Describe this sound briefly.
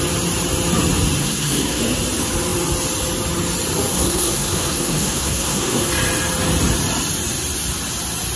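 CNC oxy-fuel gas cutting torch burning through thick steel plate: a steady hiss of the gas jet.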